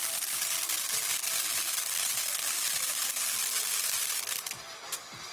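Ground fountain firework spraying sparks: a steady hiss thick with fine crackling. About four seconds in it turns sharply quieter, with one sharp crack just after.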